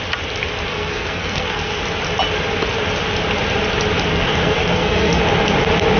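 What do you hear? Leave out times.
Rain falling, with scattered sharp drips close by, as an HŽ class 1141 electric locomotive approaches hauling a passenger train. Its hum and rumble grow steadily louder throughout.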